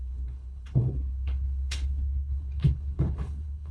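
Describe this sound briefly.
A cat rummaging in a clear plastic drawer and dragging clothes out: irregular rustles of fabric with light knocks and clicks from the plastic drawer.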